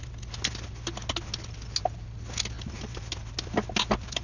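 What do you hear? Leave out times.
Light metallic clicks and clinks as a valve is lifted out of a Mopar flathead engine block and handled, with a few sharper taps, over a steady low hum.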